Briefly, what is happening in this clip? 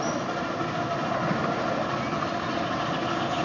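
A 10.25-inch gauge 2-4-2T miniature steam locomotive running towards the listener with its train of carriages, a steady running noise of engine and wheels on rail.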